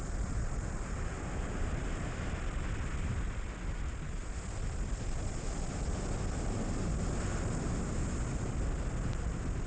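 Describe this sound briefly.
Wind buffeting the microphone with a steady deep rumble, over the wash of surf breaking on the beach.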